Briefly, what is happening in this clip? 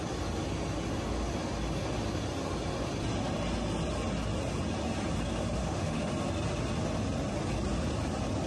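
Steady roar of a gas burner flame under a large aluminium pot of boiling stock.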